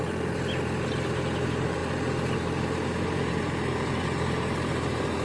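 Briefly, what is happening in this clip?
Deutz-Fahr Agrolux 50 tractor's diesel engine running steadily as it works a rear tiller through flooded paddy mud. It grows gradually louder as the tractor comes closer.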